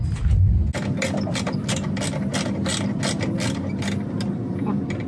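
Hand ratchet wrench clicking in a quick run, about three to four clicks a second, starting about half a second in.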